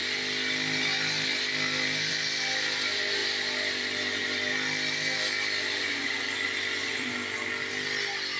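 Petrol-engined string trimmer (brush cutter) running at high speed, its line head cutting grass. The engine note drops about seven and a half seconds in and picks up again near the end.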